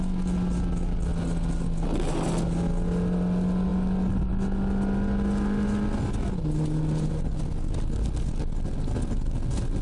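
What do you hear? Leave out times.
Ford Puma's engine running under way.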